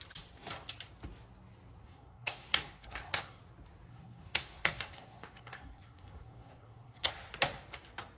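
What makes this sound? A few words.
torque wrench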